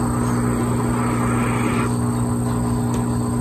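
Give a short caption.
A sleeping pet snoring faintly over a steady low hum.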